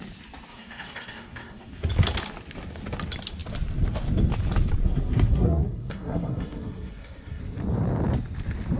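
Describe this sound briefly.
Mountain bike descending a rough dirt trail: rumble and rattle of the bike and tyres over the ground, with wind on the microphone.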